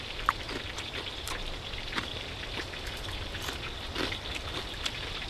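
Oil sizzling and crackling in a wok on a lit camp-stove burner, with scattered small pops.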